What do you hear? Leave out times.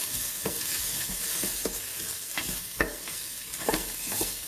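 Chopped onions and shallots frying in oil in a metal pan, sizzling steadily. A spatula stirs them, with frequent short scrapes and taps against the pan.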